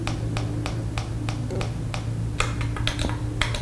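Plastic button on a Brinno TLC200 Pro timelapse camera clicked repeatedly under a thumb, stepping the interval setting down, about three clicks a second and coming faster near the end.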